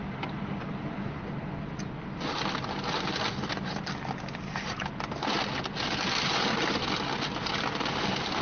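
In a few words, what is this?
paper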